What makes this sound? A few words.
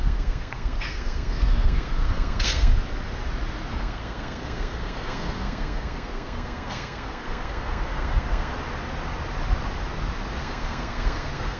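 wind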